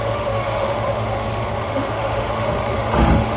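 Steady mechanical hum with a hiss, as from a running appliance motor or fan. A short low thump comes about three seconds in.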